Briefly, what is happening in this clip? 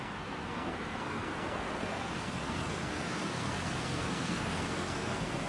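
Steady, loud roar of engine noise: jet airliners at the runway mixed with road traffic.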